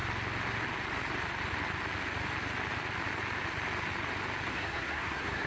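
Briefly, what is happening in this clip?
Heavy rain falling steadily, a dense continuous hiss.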